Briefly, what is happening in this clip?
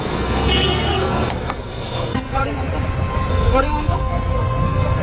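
A vehicle horn honks over street traffic noise and voices.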